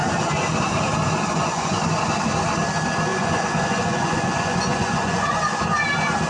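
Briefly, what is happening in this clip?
Homemade used-oil burner stove with its blower fan running, a steady rushing hum of forced air and flame with a faint steady whine.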